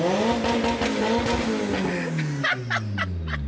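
Boosted Honda Civic's four-cylinder engine revved hard from inside the cabin. The pitch climbs quickly, holds high for a couple of seconds, then falls back toward idle near the end.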